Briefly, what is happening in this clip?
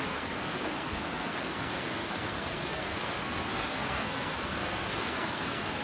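Flood-swollen river rushing and churning in white water below a bridge, a steady unbroken rush of water.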